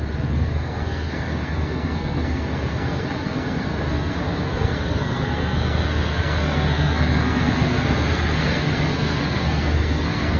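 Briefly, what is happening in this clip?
Diesel engines of a coupled pair of Trenitalia Minuetto diesel multiple units (MD 025+028) running, a steady low rumble that slowly grows louder as the train gets under way.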